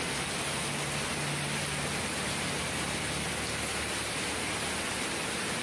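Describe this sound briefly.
Heavy rain pouring steadily onto a wet paved road and puddles, an even, unbroken hiss.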